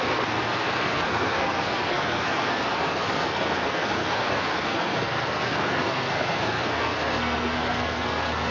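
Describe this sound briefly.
Shallow rocky river rushing and splashing over stones, a steady, even noise of running water.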